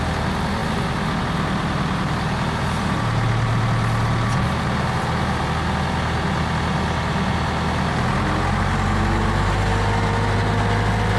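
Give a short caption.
Diesel engine of a CAT IT14G wheel loader running at a steady speed as the loader drives about.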